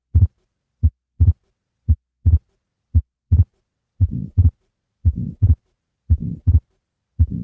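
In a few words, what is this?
heart sounds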